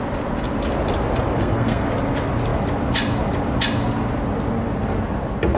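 Scattered light metallic clicks and ticks as a metal test fixture and its cables are handled, over a steady low hum, with a louder clatter near the end.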